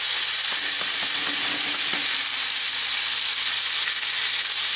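Chuck steak searing in a hot cast-iron skillet: a steady sizzle.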